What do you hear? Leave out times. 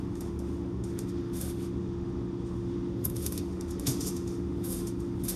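Small metal cufflinks and tie bars clicking and clinking as they are handled and set down on a cloth.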